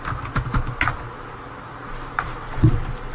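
Irregular clicks of computer keys and a mouse as times are entered in a web form, with one heavier thump just before three seconds in.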